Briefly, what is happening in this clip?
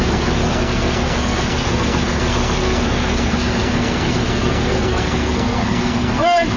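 Tractor-driven sorghum thresher running steadily under load, a loud constant low hum of the engine and threshing drum while grain is delivered. People's voices call out now and then over the machine.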